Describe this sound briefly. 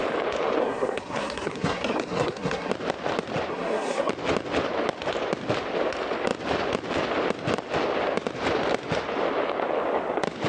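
A professional fireworks display: a rapid, nearly continuous run of sharp bangs and crackles from bursting shells over a steady rushing hiss.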